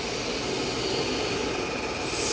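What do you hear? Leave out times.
Csepel RF 50/1600 radial arm drill running with its spindle on power feed: a steady machine hum from the drill head's gearing.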